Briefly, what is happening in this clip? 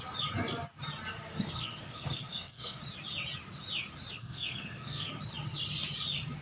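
Small birds chirping quickly and continuously.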